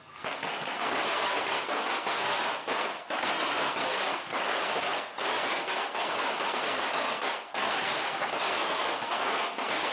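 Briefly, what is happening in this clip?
Pistol gunfire from many shooters firing at once along a match firing line.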